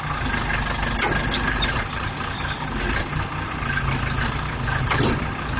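Case 480C backhoe's engine running steadily while its front loader holds up a heavy dozer blade, a load a little above the machine's recommended capacity. Two brief sharper sounds cut in, about a second in and near the end.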